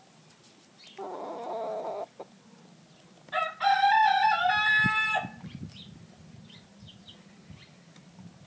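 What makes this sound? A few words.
rooster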